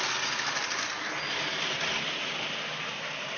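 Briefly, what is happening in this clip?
Hafner M10000 clockwork toy train running on tinplate track.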